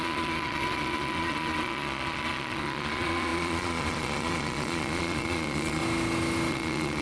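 Sawmill machinery running with a steady hum, its pitch unchanging.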